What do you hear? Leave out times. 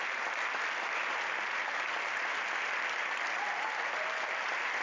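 Theatre audience applauding steadily through the curtain call.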